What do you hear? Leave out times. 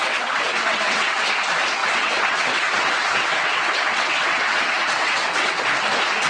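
Audience applauding, a steady dense clapping that holds at an even level.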